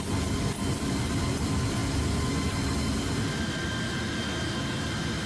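Steady aircraft machinery drone with several thin, high, steady whines, heard inside a C-17 Globemaster's cargo hold, with a couple of faint clicks about half a second in.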